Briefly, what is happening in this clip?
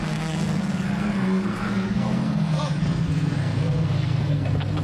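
Engines of small stock hatchback autograss racing cars running hard and steady as they lap a dirt track, several engine notes overlapping in a loud, continuous drone.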